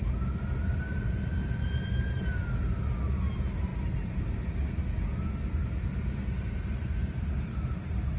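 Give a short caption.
Freight train cars rolling past with a steady low rumble of steel wheels on rail.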